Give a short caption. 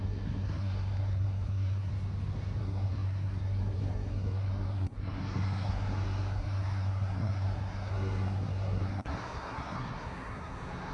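A boat's engine drones steadily under wind noise on the microphone.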